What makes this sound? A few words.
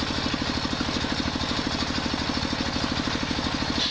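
sawmill engine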